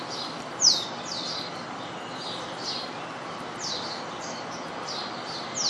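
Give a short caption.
Birds chirping with many short, quick, high calls throughout, over a steady hiss of light rain.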